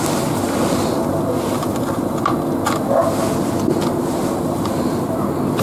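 A few faint clicks and taps of fingers working on a plastic cutting board as licorice strips are pressed onto an opened Oreo cookie, over a low steady room hum. The sharpest click comes about two seconds in, with two softer ones shortly after.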